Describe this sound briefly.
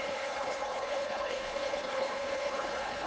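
Handheld hair dryer running steadily: an even blowing hiss with a steady motor whine of several held tones.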